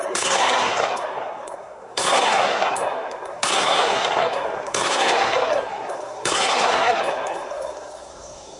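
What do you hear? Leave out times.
Sig Sauer P226 Enhanced Elite 9mm semi-automatic pistol fired shot after shot.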